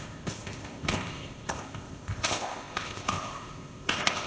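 Badminton rally: a series of sharp racket strikes on the shuttlecock, several in a few seconds at uneven spacing, with players' footfalls on the court floor.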